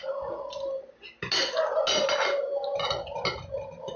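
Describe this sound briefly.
Metal spoons and forks clinking and scraping on ceramic dinner plates while people eat, with many sharp clinks throughout. Quieter eating sounds run between the clinks.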